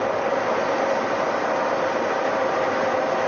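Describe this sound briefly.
Milling machine running with a heavy boring bar in its spindle taking a boring pass through the lathe's drive-mount casting: a steady machine drone with a constant hum, even throughout.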